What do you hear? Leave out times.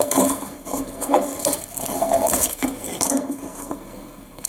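Handling noise of a twig wreath being adjusted by hand on a wooden table: dry twigs and burlap ribbon rustling, with irregular light clicks and knocks of the decorations and the wreath against the table.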